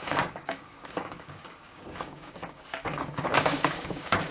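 Rustling and scraping of a holographic foil gift bag as a cardboard laptop box is slid out of it, with a few knocks of the box against the table.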